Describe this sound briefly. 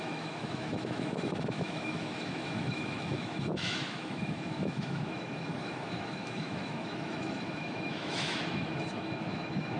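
Small steam locomotive being turned on a turntable.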